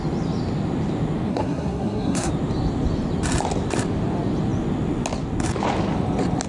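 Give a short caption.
Sharp pops at irregular intervals, a few in quick clusters, of baseballs smacking into leather gloves as players throw, over steady background noise.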